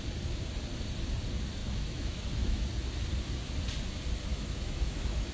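Steady rushing water noise from a waterfall and its rocky stream, with a low, gusting wind rumble on the microphone.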